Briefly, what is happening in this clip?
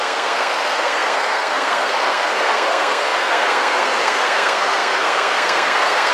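Steady rush of river water spilling over a low weir and running through shallow rapids, an even hiss with no change in level.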